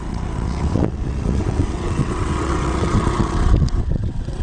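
Honda PCX scooter's single-cylinder engine running as the scooter pulls away, its steady whine dropping out about three and a half seconds in.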